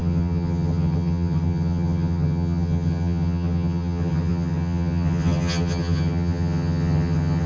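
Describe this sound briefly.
Engine and road noise heard from inside the cab of a 2000 Ford F450 XLT truck on the move.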